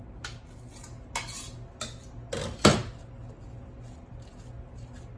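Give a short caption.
Cake-decorating tools and dishes clinking and tapping at irregular intervals.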